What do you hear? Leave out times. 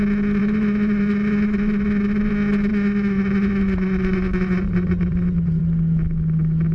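Motorcycle engine running at a steady road speed, its pitch slowly rising and falling with the throttle.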